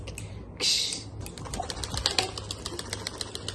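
A crinkly white wrapper being scrunched and shaken close by: rapid dry crackling, with a short rustling hiss about half a second in.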